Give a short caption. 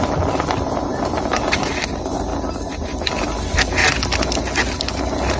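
A small handheld torch that isn't working right, held to the cylinder of a greenhouse vent opener: a faint low steady rumble with a few scattered light clicks.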